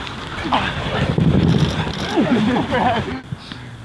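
Men's voices on a training pitch, calling out and laughing, with a brief run of loud thumps about one and a half seconds in.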